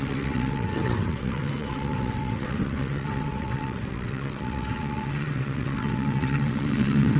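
Diesel locomotive approaching slowly, its engine rumble growing louder toward the end. A steady mid-pitched beep repeats about every 1.2 seconds throughout.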